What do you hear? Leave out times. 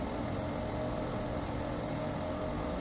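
Steady hum of running supermarket refrigeration compressors, with the hiss of an oxy-fuel torch brazing a copper joint on a replacement bypass valve.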